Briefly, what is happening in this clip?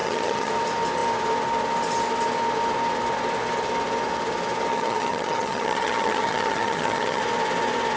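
Film projector running with a steady mechanical clatter and hum.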